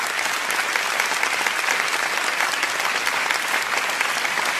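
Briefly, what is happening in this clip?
A gong is struck and rings with a steady, slowly fading tone.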